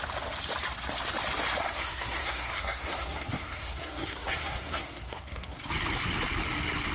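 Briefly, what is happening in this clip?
Dogs splashing in muddy puddles: sloshing and gurgling water with small irregular splashes as a dog wallows in mud.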